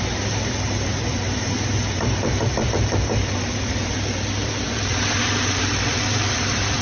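Vegetables sizzling in a stainless steel frying pan, a steady hiss with a low hum under it. A quick run of light knocks a little over one and a half seconds in comes from a silicone spatula stirring against the pan.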